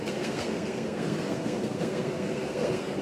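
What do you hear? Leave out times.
New York City 4 train subway car in motion, heard from inside the car: a steady rumble and rattle of the car running on the rails.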